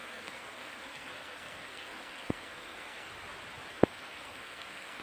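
Steady heavy rain falling, an even hiss that cuts in just after the start. Two sharp taps come about two and a half and four seconds in, the second the loudest.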